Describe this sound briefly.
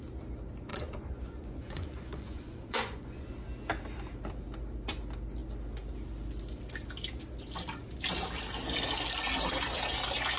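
Seasoning liquids poured from bottles into a pot of bubbling broth, in two longer spells of pouring, with sharp clicks of bottle caps and bottles being handled over a steady low hum.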